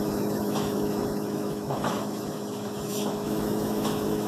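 A steady low electrical hum, with a few faint ticks.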